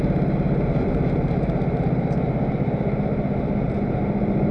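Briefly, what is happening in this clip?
Race car's V8 engine running hard at steady high revs while lapping the track, heard from inside the car with wind and road noise.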